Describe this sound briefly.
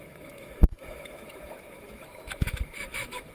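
Scuba regulator exhalations heard underwater.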